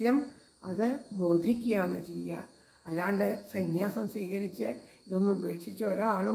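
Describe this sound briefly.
A woman's voice speaking in Malayalam in phrases with short pauses, over a steady high-pitched background sound that runs on through the pauses.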